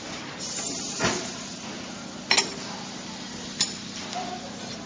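Three sharp metal clinks and knocks, about a second and a quarter apart, the middle one the loudest, as tools and mould plates are handled. A steady low hum from the running machinery sets in about a second in.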